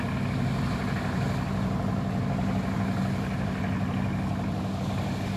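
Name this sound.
motorboat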